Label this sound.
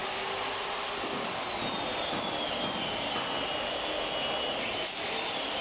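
electric drill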